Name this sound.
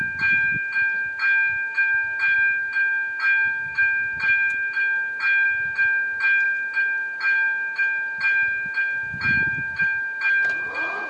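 crossing bell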